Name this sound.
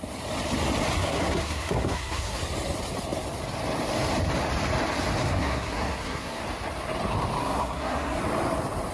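wind noise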